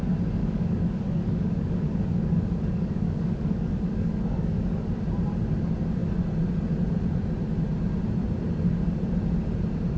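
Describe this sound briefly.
Steady low hum of a tram standing still.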